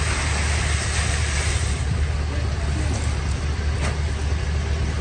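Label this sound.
machine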